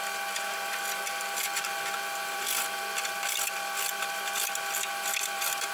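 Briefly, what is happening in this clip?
Kitchen knife cutting raw chicken into small pieces on a plastic cutting board: irregular light taps and clicks of the blade on the board, over a faint steady hum.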